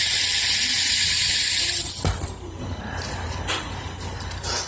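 A steady hiss that stops with a sharp click about two seconds in, followed by faint small clicks and handling sounds.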